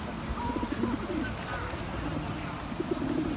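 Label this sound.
pigeon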